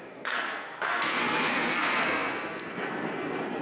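A sudden thud a little under half a second in, then a louder blast about a second in whose noise rolls on for about two seconds and slowly fades. A single sharp crack sounds near the end of that decay.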